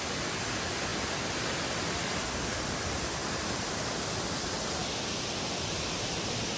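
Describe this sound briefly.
Steady rush of water from a swollen, fast-flowing river in flood and a tall waterfall pouring into it.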